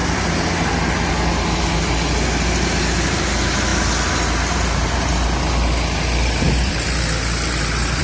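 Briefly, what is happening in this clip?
Tractor engine running steadily with tyre noise, heard from inside the cab while driving on a gravel road.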